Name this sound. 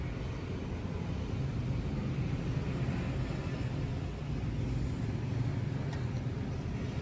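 traffic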